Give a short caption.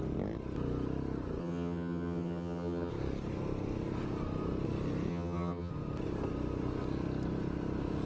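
Yamaha Grizzly 700 ATV's single-cylinder four-stroke engine running under load up a rough trail, its pitch rising and falling with the throttle. A couple of short knocks come as it rides over rocks.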